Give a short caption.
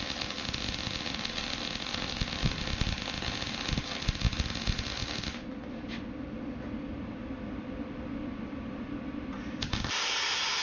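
MIG welder laying weld beads on the steel frame: the arc's steady crackle and sizzle comes in four runs with short pauses between.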